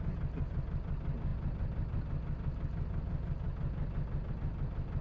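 Fishing boat's engine idling steadily, a close, fast low rumble. It drops out completely for a split second near the end.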